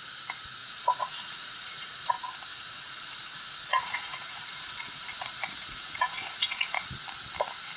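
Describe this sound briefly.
Water heating in an aluminium mess tin over a campfire, with small pops and ticks over a steady high hiss.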